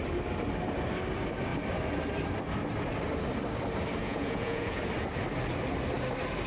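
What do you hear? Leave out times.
Hamburg U-Bahn DT2 electric trains running. The motor whine rises in pitch as one pulls away, wheels click over rail joints and points, and the whine falls again as a train slows.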